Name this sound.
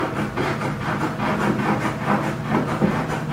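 scraping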